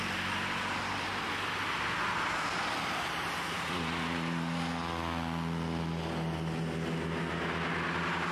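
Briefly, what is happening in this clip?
Classic sports cars passing one after another on a climbing mountain road, their engines pulling hard out of the corner.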